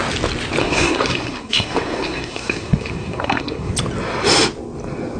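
Close-miked chewing and mouth sounds of someone eating a seafood boil, with scattered wet smacks and sharp clicks, and a short rush of noise about four seconds in.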